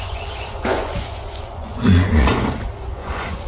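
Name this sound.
horse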